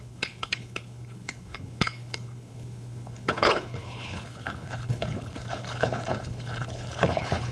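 A spoon working a thick ground-beef and mashed-bean mixture in a glass mixing bowl as ketchup is scraped in and stirred through. There are scattered light clicks and taps at first, then denser wet scraping and squishing from about three seconds in.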